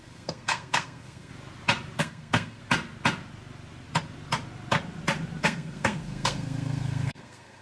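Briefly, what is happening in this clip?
Workshop machinery: after a few short loud bursts, a motor-driven machine starts abruptly and runs with a steady low hum.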